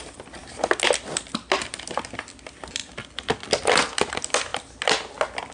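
Plastic packaging and a cardboard box crinkling and rustling in irregular crackles as hands unpack a toy train set and pull out its parts.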